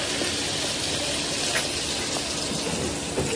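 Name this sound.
frying pan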